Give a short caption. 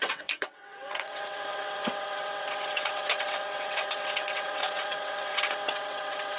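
Kitchen utensils, dishes and a plastic measuring jug being handled on a counter: scattered clinks, knocks and clatter.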